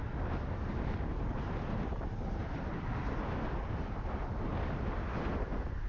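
Wind buffeting the microphone: a steady, loud rumble and rush.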